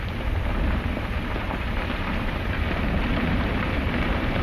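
Explosive eruption at Santiaguito's lava dome: a steady deep rumble with a hiss over it as an ash column jets from the summit.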